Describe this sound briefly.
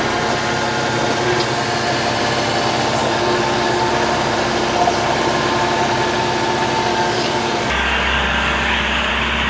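John Deere 4066R compact tractor's diesel engine running steadily while the loader grapple is worked, with steady tones that come and go over the engine note.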